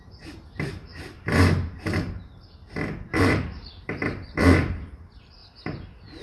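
Knocks from work on the wooden wall of a shed: a handful of separate blows, then a quick run of about eight near the end.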